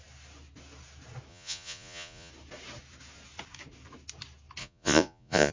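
Towel rubbing and squeaking as it wipes down a stainless-steel sink and faucet, with scattered light scrubbing strokes. Near the end come two loud sharp snaps about half a second apart.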